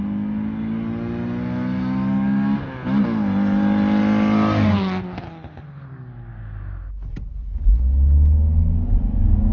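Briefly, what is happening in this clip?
A car engine pulls hard through the gears, its pitch climbing and dropping back at each upshift.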